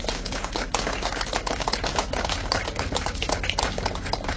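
A small group of people clapping: dense, irregular hand claps throughout.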